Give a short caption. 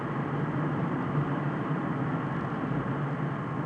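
Car driving steadily at road speed, heard from inside through a dashcam: a constant rush of tyre and road noise with the engine running underneath.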